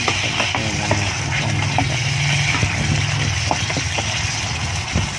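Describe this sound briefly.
Pork pieces sizzling in hot fat in a pot, with a steady hiss and scattered pops. A metal ladle stirs and scrapes against the pot.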